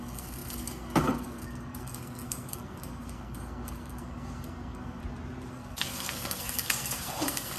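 A bagel half laid into a dry nonstick frying pan with one short knock about a second in, over a low steady hum. About five and a half seconds in, an egg frying in hot oil starts sizzling, with many small crackles and pops.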